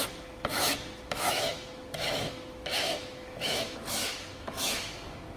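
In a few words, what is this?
scraping tool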